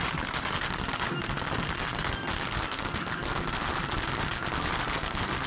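Firecrackers going off on the ground in a rapid, continuous crackle of small bangs.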